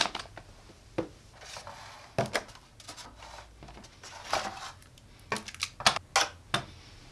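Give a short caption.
Robot kit parts handled and set down on a tabletop: irregular sharp clicks and clinks of small plastic and metal pieces.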